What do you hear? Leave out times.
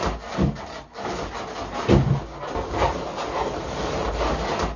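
Inflated latex balloons rubbing and squeaking against each other and the balloon ring as they are handled and pressed into a cluster.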